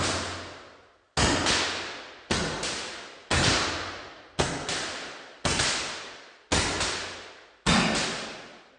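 A hand-held Roman candle firing eight shots about a second apart, each a sharp pop followed by a long echoing decay in the empty building; the shots stop about seven and a half seconds in.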